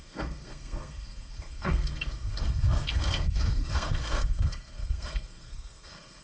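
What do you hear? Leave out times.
Outdoor ambience: wind rumbling on the microphone in gusts, with scattered knocks and clicks and insects chirring faintly in the background.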